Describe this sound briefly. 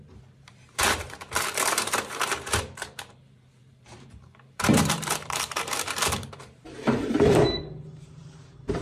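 A chef's knife scoring eggplant halves on a wooden cutting board, giving light regular taps.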